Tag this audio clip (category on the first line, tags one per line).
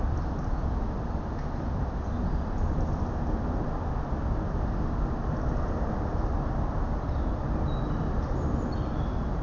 Soundscapes > Nature
alice-holt-forest
sound-installation
artistic-intervention
modified-soundscape
weather-data
field-recording
Dendrophone
nature
raspberry-pi
phenological-recording
soundscape
data-to-sound
natural-soundscape